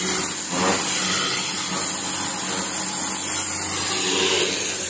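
Steady machinery noise: a low hum under a continuous hiss.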